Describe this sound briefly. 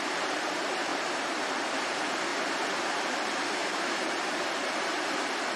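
Floodwater pouring over a low dam and churning in whitewater below it: a loud, steady rush of water. The river is in flood, running far higher and rougher than its usual calm.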